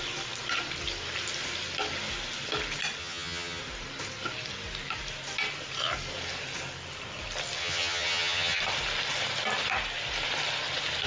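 Aloo puri deep-frying in hot oil in a wok: a steady sizzle, with scattered sharp clicks as a metal spoon presses and turns the puri against the pan. The sound drops out briefly near the end.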